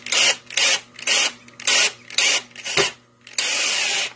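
Power drill driving a screw through the steel hoop of a fruit press into a wooden slat, run in short bursts about twice a second, then in one longer steady run near the end.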